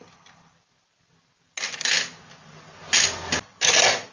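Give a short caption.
Small plastic charms being picked up and dropped into clear plastic storage drawers.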